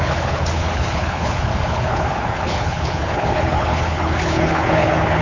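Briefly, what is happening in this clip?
A car rolling slowly forward at low speed: a steady low hum with a faint higher whine.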